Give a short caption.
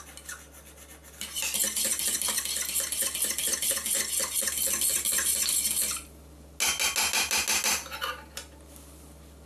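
A metal fork whisks yeast into warm water in a stainless steel measuring cup, scraping and ticking rapidly against the metal in three long spells.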